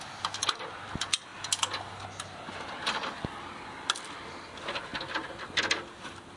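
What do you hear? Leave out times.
Irregular knocks and clanks from someone climbing a ladder with metal rungs, as feet and hands strike the rungs and the ladder shifts.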